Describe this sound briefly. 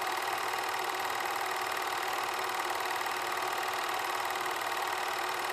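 Steady mechanical whirr and clatter with hiss and a few constant hum tones, unchanging throughout, typical of an 8mm film projector running while the silent film is transferred.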